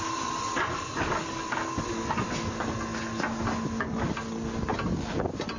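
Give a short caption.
Steady hum of lab equipment.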